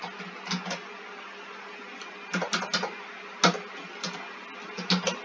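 Computer keyboard keystrokes in short, scattered clusters with pauses between them, as code is typed and edited.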